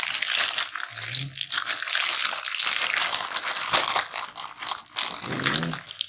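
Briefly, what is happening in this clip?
Plastic courier mailer bag crinkling and tearing as it is pulled open by hand, a loud dense crackle full of sharp clicks.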